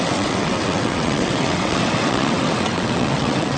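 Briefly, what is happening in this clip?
Steady, even rush of running water.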